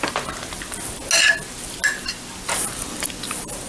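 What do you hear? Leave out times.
Table eating sounds: a metal fork and spoon clink sharply against a china plate several times.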